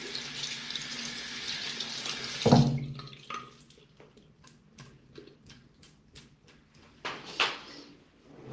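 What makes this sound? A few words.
water tap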